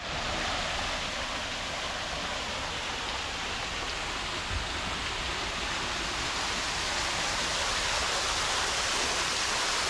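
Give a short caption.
Artificial rock waterfall: water pouring and splashing steadily into a shallow pool and spilling over a stone ledge.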